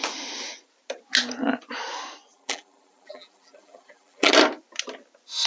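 Short knocks, scrapes and clicks from handling a wooden riser and a spring clamp, the loudest a single sharp click about a second in, with a short clatter about four seconds in. Near the end a DeWalt cordless drill starts running steadily, driving a drywall screw into the riser.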